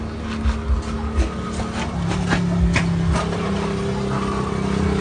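A steady low machine hum that shifts in pitch about one and a half seconds in, with scattered clicks and taps and one sharper tap about two and a half seconds in.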